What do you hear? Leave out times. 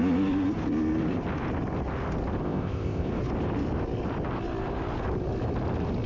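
2016 Yamaha YZ250X single-cylinder two-stroke dirt bike engine working through a rough off-road course, its revs rising and falling with the throttle.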